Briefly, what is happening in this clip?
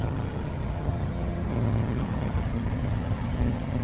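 Motorcycle engine running under way, with wind noise.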